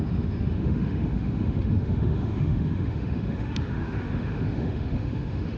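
Gusting wind of an approaching thunderstorm buffeting the microphone as a low, uneven rumble, with a brief faint click about three and a half seconds in.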